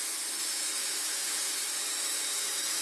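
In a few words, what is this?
angle grinder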